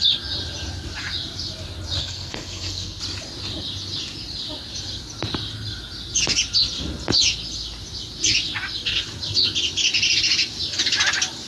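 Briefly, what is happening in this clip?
House sparrows chirping in a flock.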